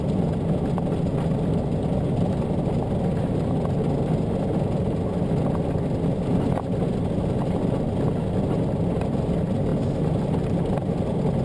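Steady engine and road noise of a vehicle cruising on a highway, heard from inside the cab.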